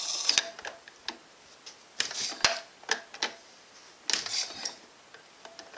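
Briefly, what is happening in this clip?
A 1917 Ford Model T four-cylinder flathead engine being hand-cranked without catching: about six irregular bursts of clicking and rattling, one with each pull of the crank.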